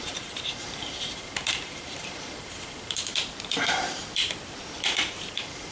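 Laser-cut MDF puzzle pieces clicking and tapping against each other as they are handled and pushed together: a scattered run of short, sharp clicks, one about one and a half seconds in and most of them in the second half.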